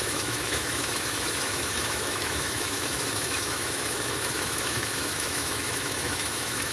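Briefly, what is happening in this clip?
Tomato and pepper sauce bubbling and sizzling steadily in a wok.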